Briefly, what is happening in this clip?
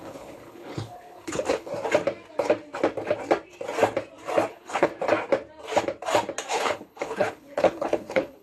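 Metal spoon stirring and scraping in a steel pot on a gas stove.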